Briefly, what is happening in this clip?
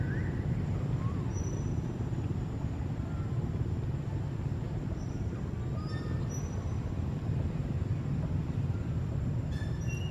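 Steady low rumbling background noise with scattered brief high chirps and short whistled glides over it.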